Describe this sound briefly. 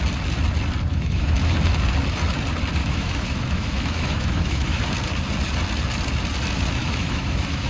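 Heavy rain beating on a car's roof and windshield over the steady low rumble of the engine and tyres on a wet road, heard from inside the moving car.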